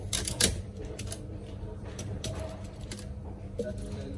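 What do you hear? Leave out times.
Scattered light clicks and taps of a replacement laptop keyboard being laid into the top case and pressed down by hand.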